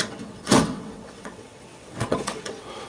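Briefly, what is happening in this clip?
Plug-in circuit cards of a Philips PM5534 pattern generator being handled and worked out of the unit's card frame: short groups of clicks and scrapes.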